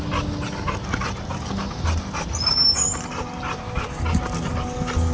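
Panting close by, with footsteps on a dirt trail and a short high chirp about two and a half seconds in.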